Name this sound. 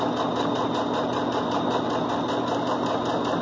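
sewing machine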